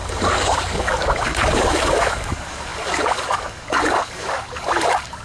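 Shallow water lapping and splashing in small, uneven surges.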